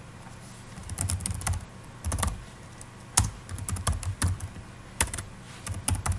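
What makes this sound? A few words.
keyboard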